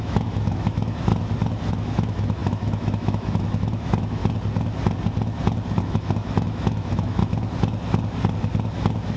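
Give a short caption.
Harley-Davidson Road Glide CVO's V-twin, freshly built with an S&S 128 big-bore kit and 550 cam, idling steadily with an even pulsing beat. The engine is being heat cycled to settle the new parts in.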